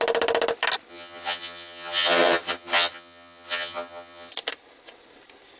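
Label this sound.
hammer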